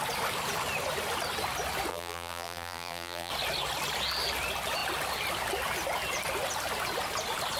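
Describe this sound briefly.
Small stream trickling steadily.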